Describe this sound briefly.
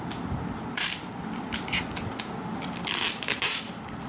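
Clear plastic stretch wrap crinkling and crackling as it is cut with scissors and pulled away from foam packing blocks. The crackles come in irregular bursts.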